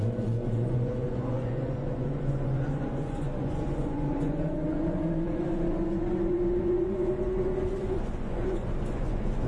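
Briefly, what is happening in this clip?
Ikarus 280 articulated bus running.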